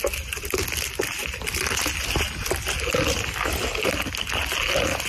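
A camel chewing a mouthful of fresh thorny branches close up: irregular crunching and clicking as the twigs break between its teeth.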